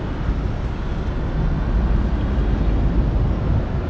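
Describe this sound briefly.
Road traffic on a wet street.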